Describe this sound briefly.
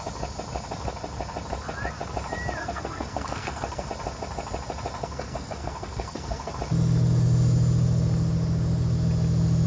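A small engine runs with a fast, even beat, driving a hose pump that transfers water between boats.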